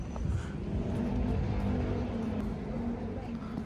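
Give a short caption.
City street ambience: a steady low traffic rumble.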